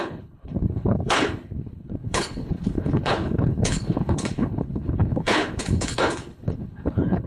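Smith & Wesson Model 10 .38 Special revolver being fired, about six shots spaced a second or two apart with a longer pause midway. A thin high ring of struck steel plate targets follows a few of the shots.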